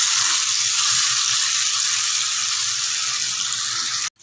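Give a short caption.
Wet blended cashew and melon-seed paste sizzling in hot oil in a wok: a loud, steady hiss that eases slightly.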